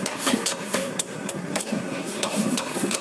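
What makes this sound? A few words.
tapping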